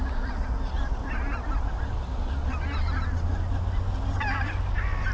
Geese.Distant river and road traffic.
Soundfield Microphone, Stereo decode.
Gelderland, Nederland, 8 January